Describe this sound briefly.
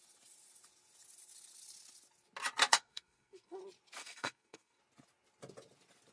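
Hardwood ramp strips being picked up and set down on a table saw top.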